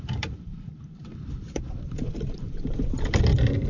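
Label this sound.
boat handling noise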